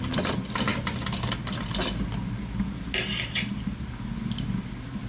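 Dishes and utensils clinking and knocking in scattered, irregular strikes, with a quick cluster about two and a half seconds in, over a steady low hum.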